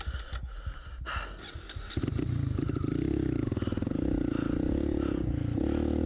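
Kawasaki KLX mini dirt bike's single-cylinder four-stroke engine under the rider. It is lower and clattery at first, then comes on loud under throttle about two seconds in, rising in pitch again near the end.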